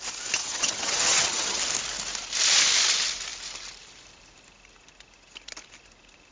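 Dry grass and leaves rustling and crackling, with two loud swells in the first three seconds, then fading to faint scattered crackles.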